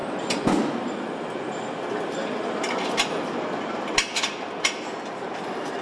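Car assembly line running: a steady mechanical hum of conveyors and machinery, broken by several sharp metal clanks and clicks, the loudest about half a second in.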